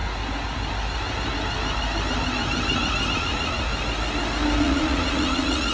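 Greater Anglia Class 360 electric multiple unit running close alongside the platform: a steady rumble of wheels on the rails with a high hiss over it, a little louder about four seconds in.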